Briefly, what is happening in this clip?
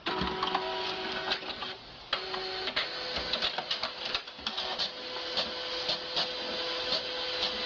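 Desktop printer running a print job.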